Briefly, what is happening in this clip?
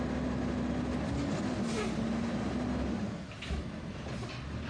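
Waste Management front-loading garbage truck running, its diesel engine holding a steady tone for most of the time, with a few sharp clanks.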